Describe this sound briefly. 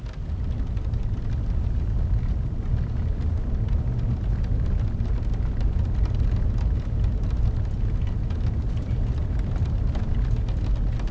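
Steady low rumble of a car driving on a wet road, heard from inside the cabin.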